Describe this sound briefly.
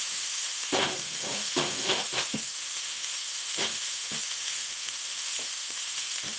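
Burger patty frying with a steady sizzle.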